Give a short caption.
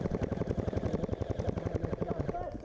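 Electric gel blaster firing on full auto.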